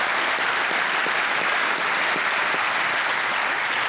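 Large audience applauding steadily, with a couple of low thumps near the end.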